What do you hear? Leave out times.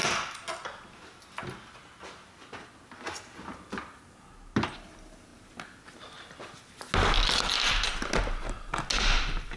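Scattered knocks, clicks and rustles of someone moving about a room and handling things: a door, and keys being set down.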